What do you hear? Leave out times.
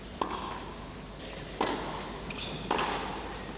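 Tennis rally.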